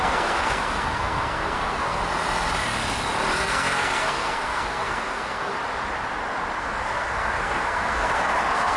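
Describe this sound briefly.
Street traffic: a steady hum of cars on a city road, with several vehicles passing one after another, each swelling and fading.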